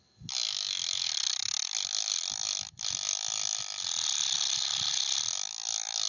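Small homemade DC-motor disc sander grinding against the edge of a wooden block: a loud rasping hiss with a wavering motor whine. It starts about half a second in, breaks off for a moment about three seconds in, then runs again until just before the end.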